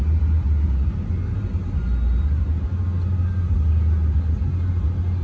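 Steady low rumble of a vehicle's engine and tyres rolling slowly over a dirt road, heard from inside the cabin.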